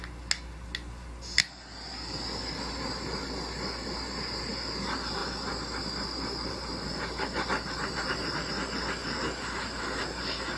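Handheld butane torch: its igniter clicks several times, then it lights about one and a half seconds in and burns with a steady hiss as it is passed over the wet acrylic pour paint.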